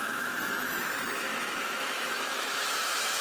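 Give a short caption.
Wren 75 KPro model jet turbine running with a steady whine.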